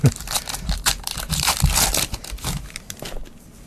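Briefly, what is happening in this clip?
Foil trading-card pack wrapper being torn open and crinkled by hand.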